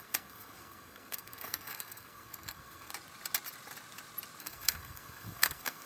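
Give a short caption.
Thin metal panels of a folding Element 2.2 wood-burning camp stove clinking and clicking as they are handled and their hinges lined up and fitted together: irregular sharp metallic clicks.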